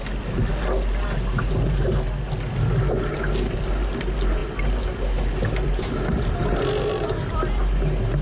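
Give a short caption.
Laser sailing dinghy moving under sail in light wind: a steady rumble of wind on the microphone and water along the hull, with scattered clicks and knocks from the boat's fittings and a couple of brief splashes.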